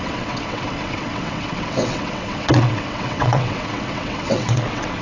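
A few scattered clicks of computer keyboard typing over quiet room hiss, the loudest a little under two and a half seconds in.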